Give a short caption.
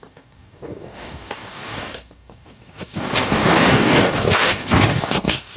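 Drinking from a plastic bottle of sparkling water close to the microphone: scattered clicks.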